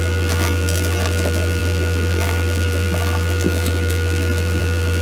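A steady low hum with two faint thin tones above it. Scattered light clicks of pea gravel stones being set around a shower drain.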